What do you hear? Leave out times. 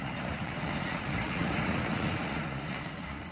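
Excavator demolishing a house.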